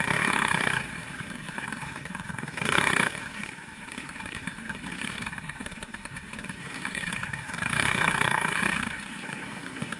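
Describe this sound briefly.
Small-displacement single-cylinder four-stroke clone kart engines running on a dirt oval, heard from on board one kart.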